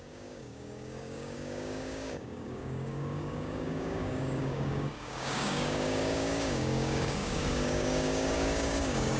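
Bugatti Chiron's quad-turbocharged W16 engine accelerating hard. Its pitch climbs and falls back at each of about five upshifts, and it grows louder as the car gathers speed.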